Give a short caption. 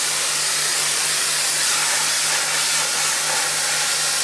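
Electric pressure washer's high-pressure water spray hissing steadily against a motorhome's side and windshield, with a steady low hum underneath.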